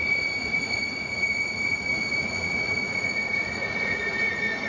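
Red double-deck regional train running along a curved station track, its wheels giving a steady high squeal over the low rumble of the train. A second, slightly lower squeal tone joins about two seconds in.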